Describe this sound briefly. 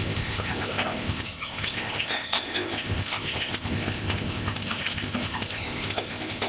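Excavator-mounted hydraulic breaker pounding limestone over the steady run of heavy diesel excavator engines, with sharp clinks and cracks of rock.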